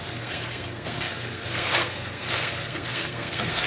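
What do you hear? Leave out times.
Wrapping paper rustling and crinkling in irregular handfuls as a package is unwrapped by hand.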